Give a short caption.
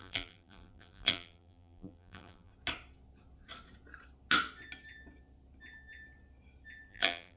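Kitchen knife cutting through a raw salmon fillet on a ceramic plate, the blade clicking and knocking against the plate in a run of sharp taps.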